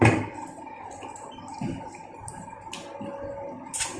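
Eating ripe mango slices by hand: wet sucking and chewing with scattered mouth smacks and clicks, a sharper smack just after the start and another near the end, over a faint steady hum.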